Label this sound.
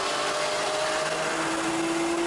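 car engine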